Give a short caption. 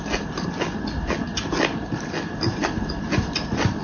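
A person chewing and eating a meal.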